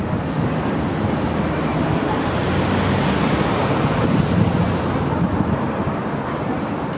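Steady rushing wind noise on the microphone, with uneven low buffeting. It swells a little about halfway through.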